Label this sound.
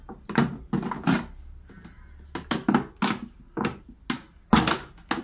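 plastic bottle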